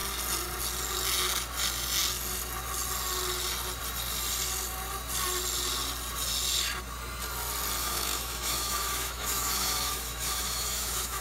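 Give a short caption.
Lathe gouge cutting a spinning bloodwood pen blank: a continuous rasping scrape of the tool on the wood as it is turned down, over a steady low machine hum.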